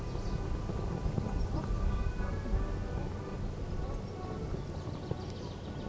recorded from the distance not so far from the flags plopping in the wind
Utena, Lithuania, 16 June 2012, 17:15